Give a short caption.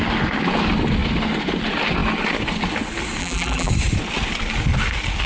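Mountain bike rolling down a bumpy dirt and rock trail: tyres crunching over the ground and the bike rattling on the bumps, with wind rumbling on the microphone.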